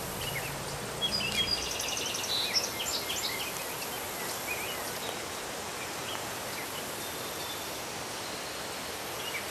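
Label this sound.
birds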